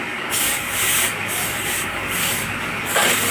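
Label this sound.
knife sharpening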